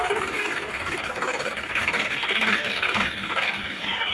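Sonalika DI 50 RX tractor's diesel engine running at low revs with an even, rhythmic clatter as the tractor moves slowly.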